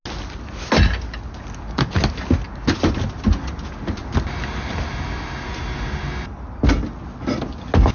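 Knocks and thumps of camping gear being moved about in a car's cargo area, with a louder thump about seven and a half seconds in and another near the end.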